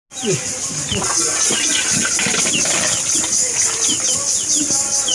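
Birds chirping, many short falling chirps in quick succession, over a steady high hiss. The sound drops out for about half a second at the start.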